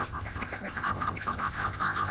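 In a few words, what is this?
duck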